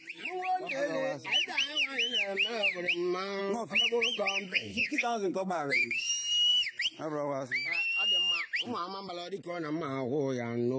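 A high whistle over men's voices. Some notes are held for about a second, and between them come quick runs of up-and-down warbles, about four a second.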